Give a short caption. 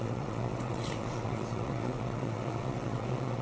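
Steady mechanical hum with a strong low drone and an even hiss, broken only by a few faint clicks.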